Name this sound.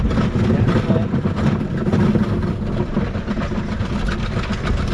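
boat wind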